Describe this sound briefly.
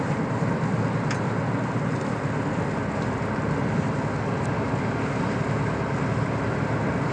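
Steady road noise inside a car's cabin at highway speed: tyres on a snow-covered road, with the engine running underneath.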